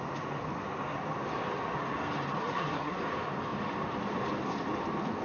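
Siemens Duewag U2a light rail car running past close by along the platform: a steady rumble of wheels on rail and traction motors with a constant whine, swelling slightly and easing off near the end.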